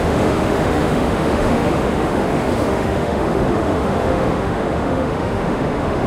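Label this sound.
ocean surf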